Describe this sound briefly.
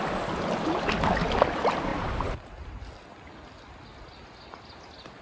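Rushing water of a river riffle around a canoe, with scattered sharp splashes from the wooden paddle.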